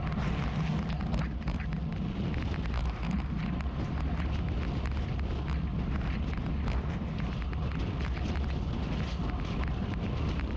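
Wind buffeting the microphone of a bike-mounted camera on a fast coasting descent at about 40 mph: a steady, heavy rushing noise with frequent crackles.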